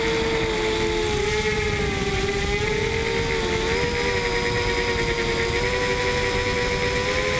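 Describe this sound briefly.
FPV quadcopter's brushless motors and propellers whining, heard through the onboard camera.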